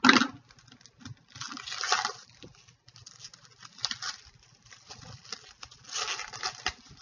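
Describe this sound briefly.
Trading card pack wrapper crinkling and tearing as it is opened and crumpled by hand, in irregular bursts with short pauses, along with cards being handled and set down on a table.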